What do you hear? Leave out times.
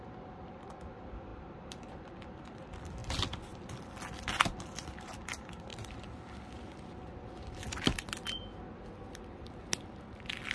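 Thin clear plastic packaging crinkling and rustling in several short, irregular bouts as the sewing rulers inside their plastic sleeves are handled, with quiet pauses between.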